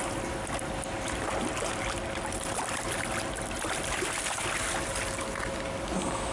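A hooked trout thrashing at the water's surface, then being scooped into a landing net, as several separate splashes, with a steady faint hum underneath.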